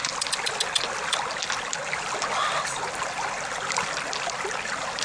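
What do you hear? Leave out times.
River water running and trickling steadily, with scattered clusters of quick clicks and taps and a few small splashes.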